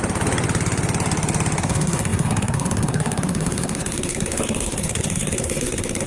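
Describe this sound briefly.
Small fishing boat's motor running steadily under way, with water rushing along the hull.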